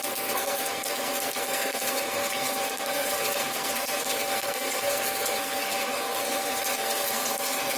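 Paper dollar bills rustling and crackling in quick small ticks as they are counted out by hand, with a faint steady hum underneath.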